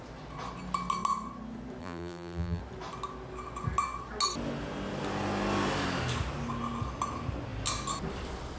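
Metal spoon clinking and scraping against a small metal cup while caramel sauce is spooned into plastic cups of iced drinks, in small groups of clicks with a short ring. A soft rushing noise swells and fades in the middle.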